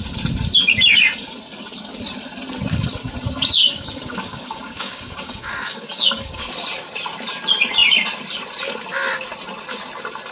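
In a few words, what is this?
bird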